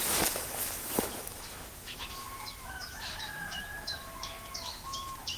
excerpt from a quiet, transparent soundscape on a wet and cold morning. thinking of jana ...